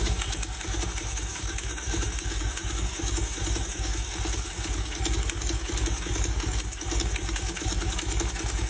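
Norton Commando 850's air-cooled parallel-twin engine idling steadily with an even, fast low pulse.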